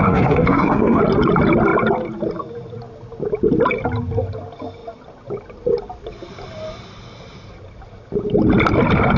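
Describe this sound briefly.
Scuba regulator exhaust underwater.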